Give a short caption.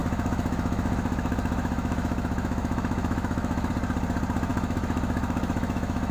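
Tianli 1130 single-cylinder diesel engine of a wooden river longboat, running steadily under way at an even speed. Water rushes along the hull.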